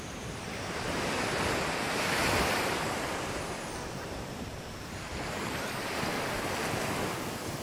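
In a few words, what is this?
ocean waves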